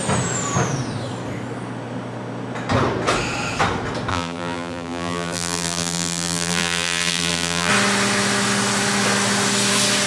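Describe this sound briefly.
Hurco VMX30Di CNC mill's direct-drive spindle running at about 12,000 rpm with a steady hum while an end mill cuts aluminium.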